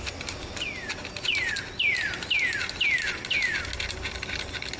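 A bird singing a run of six clear down-slurred whistles, about two a second. Faint clicks of a plastic tailgate handle being handled sound under it.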